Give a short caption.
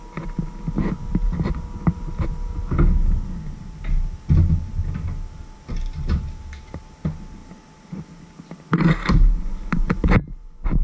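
Handling noise on a camera microphone: a hand and arm rubbing and bumping against it, giving irregular thumps and low rumbling.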